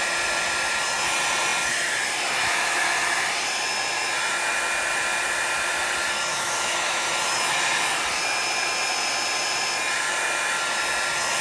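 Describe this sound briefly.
Hand-held hair dryer running steadily, blowing air across wet alcohol ink to push and dry it, with a faint motor whine under the rush of air.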